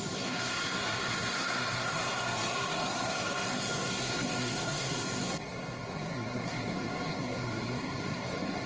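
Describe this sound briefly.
Industrial machinery running with a loud, steady noise, broken by several short hisses.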